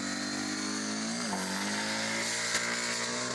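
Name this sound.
race car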